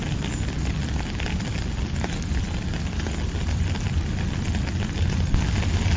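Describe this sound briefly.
Rain falling steadily, an even hiss of drops with scattered individual drips and plinks on puddle water.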